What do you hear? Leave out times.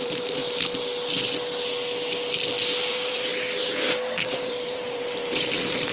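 Vacuum cleaner with a crevice tool sucking up dry beans and lint from carpet.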